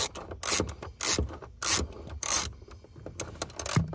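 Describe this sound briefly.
Hand ratchet wrench with a 10 mm socket backing out a screw.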